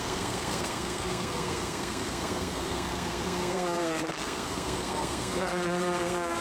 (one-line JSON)
{"title": "Utena, Lithuania, bees in thymes", "date": "2019-07-30 14:50:00", "description": "polination: bees in thymes", "latitude": "55.49", "longitude": "25.72", "altitude": "178", "timezone": "Europe/Vilnius"}